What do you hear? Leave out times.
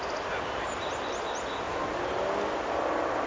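Union Pacific train rolling slowly at about 5 mph, a steady low noise with no sudden events, while small birds chirp and trill briefly above it.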